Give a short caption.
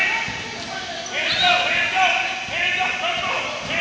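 A basketball dribbled on a hardwood gym floor, amid shouting voices in a large gym.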